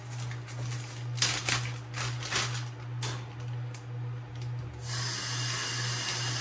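Plastic bag crinkling as it is handled at a stainless steel sink, then the tap running into the bag for about two seconds from about four and a half seconds in. A steady low hum, pulsing slightly, runs underneath.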